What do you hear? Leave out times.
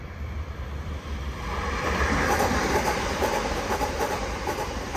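Double-deck Regio 2N electric multiple unit passing through the station.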